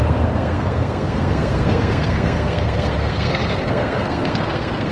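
Steady outdoor street noise with a strong low rumble and no clear single event.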